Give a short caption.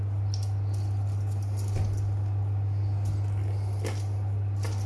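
Soft handling noises of butcher's twine being tied around a bacon-wrapped turkey joint: scattered light clicks and rustles.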